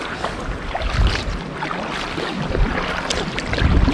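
Double-bladed sea kayak paddle working through the water: strokes splashing and water dripping off the blades in scattered ticks, with wind rumbling on the microphone in several gusts.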